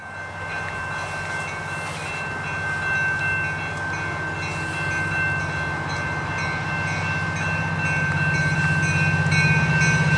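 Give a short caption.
GO Transit diesel commuter train passing.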